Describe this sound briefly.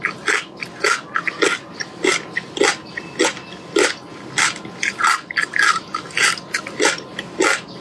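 Close-up crunching and chewing of frozen passion fruit pulp with its seeds.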